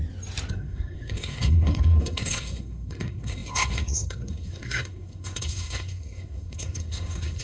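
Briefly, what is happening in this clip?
Clear plastic clothes hangers being slid along a metal clothing rack, clicking and clacking against each other and the rail in irregular runs.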